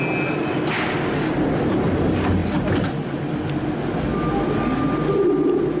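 Siemens VAL 208 driverless metro train at a station stop. A steady high tone stops about half a second in, the doors slide shut with a swish and a few clunks, and near the end the traction motors start a rising whine as the train pulls away.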